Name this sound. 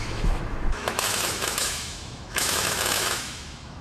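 MIG welder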